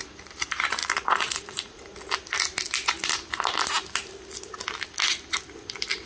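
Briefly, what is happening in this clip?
Plastic and foil wrapper of a candy surprise egg being crinkled, torn and peeled open by hand: irregular rustles and small clicks.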